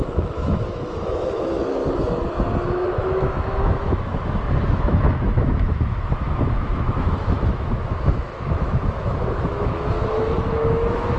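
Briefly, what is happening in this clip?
Electric scooter ride: a steady rush of wind over the microphone with low rumble, and a faint whine from the hub motors that rises and falls with speed.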